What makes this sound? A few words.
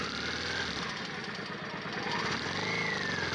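motorcycle engine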